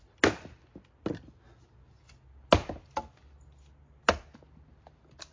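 Axe chopping into firewood rounds, splitting them: three sharp chops, the first about two-thirds of half a second in, with lighter knocks between them.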